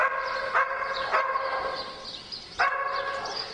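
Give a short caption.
Small dog giving high-pitched, drawn-out yelps, four back to back.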